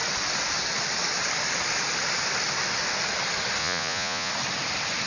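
Small waterfall and its stream, swollen by rain, rushing steadily over rocks.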